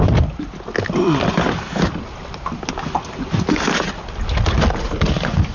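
Irregular knocks and clatter of fishing gear and plastic tackle boxes being handled in a small aluminium boat.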